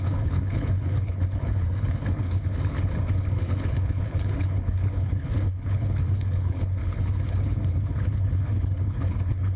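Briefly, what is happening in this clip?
Steady low rumble of a bicycle ride on a wet paved path, picked up through a seat-post-mounted GoPro Hero 2 in its housing: road vibration and wind on the camera case.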